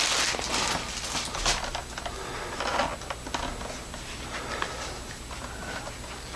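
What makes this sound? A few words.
plastic bag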